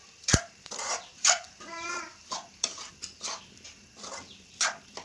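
Sharp clinks of a metal spoon striking an aluminium kadai while soya chunks are stirred, the loudest about half a second in. Short high-pitched cries come twice in the background.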